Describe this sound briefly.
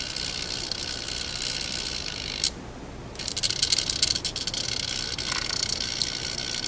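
Small servo-driven model railroad switch machine running faintly.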